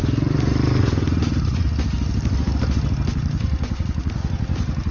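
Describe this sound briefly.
Honda CRF250F dirt bike's single-cylinder four-stroke engine running under load on the trail, its pitch rising and falling with the throttle.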